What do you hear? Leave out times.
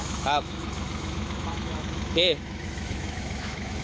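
Heavy diesel engine idling steadily.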